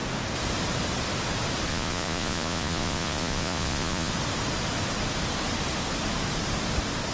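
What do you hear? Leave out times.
Steady rushing of Sekinoo Falls, a broad waterfall pouring in several streams over a rock ledge into a pool.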